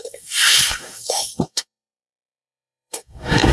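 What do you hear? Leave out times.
Aluminium stovetop espresso pot (moka pot) being screwed together: metal clicks and scraping of the threads as the top is turned onto the base.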